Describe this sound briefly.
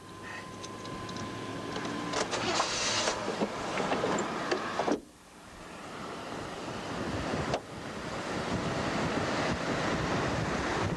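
Steady road and wind noise of a moving vehicle.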